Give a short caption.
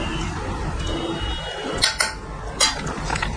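Close-miked eating sounds: wet chewing and mouth smacking as fish and rice are eaten by hand, with fingers mixing food on steel plates.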